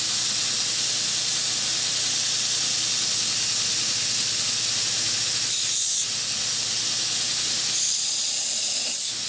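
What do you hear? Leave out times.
Belt grinder running with an old steel file being ground against the belt: a steady hiss over the motor's hum.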